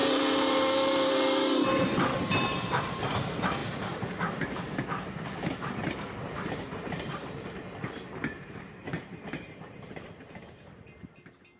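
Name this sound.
steam train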